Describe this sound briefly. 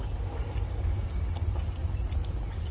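Forest ambience dominated by a steady, high-pitched insect drone, with short chirps and scattered small clicks over a low rumble.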